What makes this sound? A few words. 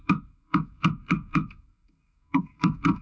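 pick tool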